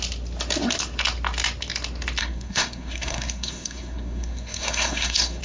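Trading-card pack wrapper crinkling and tearing as it is opened, faint, with one sharp click nearly three seconds in.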